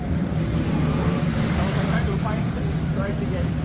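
Ducati V4S motorcycle engine running steadily in onboard track footage played back through a TV's speakers, with a rush of wind noise swelling midway. Faint voices come in near the end.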